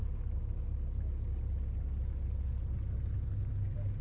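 Fishing boat's motor running steadily at slow speed, a loud, even low rumble.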